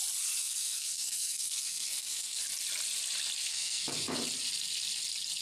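Hot oil sizzling steadily around just-fried sesame seeds, with one short knock of a metal utensil about four seconds in.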